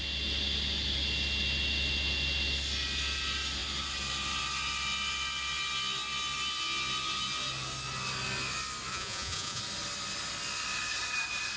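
Woodworking machinery running: a steady motor hum with high whining tones. About a third of the way in the whine changes, and soon after the low hum fades while shifting, gliding tones carry on.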